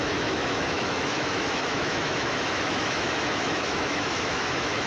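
Fast-flowing floodwater rushing in a torrent: a loud, steady roar of water.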